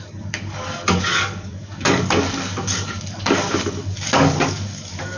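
Steel spatula scraping and knocking against a cast-iron tawa as a paratha is turned on it: five or six short scrapes over a few seconds, the loudest about two seconds in and about four and a half seconds in.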